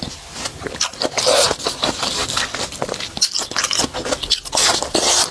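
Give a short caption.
Close-miked bites into watermelon flesh, with wet crunching and juicy chewing.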